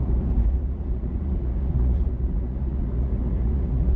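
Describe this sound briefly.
Car driving at steady speed, heard inside the cabin.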